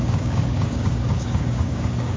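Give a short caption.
Consul 13 kg top-load washing machine spinning a heavy load of wet towels.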